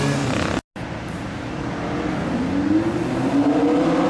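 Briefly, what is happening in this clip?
Sports car engines running and accelerating, their pitch rising in several pulls in the later part.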